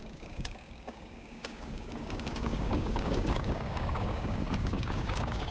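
Mountain bike riding down a dirt trail: tyre and rushing noise that grows louder from about one and a half seconds in as speed picks up, with scattered clicks and knocks from the bike rattling over the terrain.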